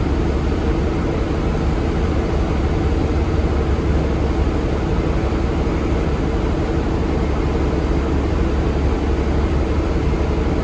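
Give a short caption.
Steady cabin noise inside a Nova Bus LFS city bus: the Cummins L9 diesel engine runs with a deep continuous rumble and a steady drone, without clear revs or gear changes.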